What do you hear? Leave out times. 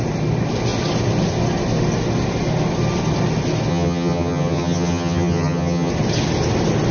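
Steady rush of water with no breaks.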